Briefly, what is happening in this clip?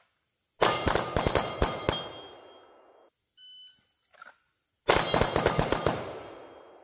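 A shot-timer beep.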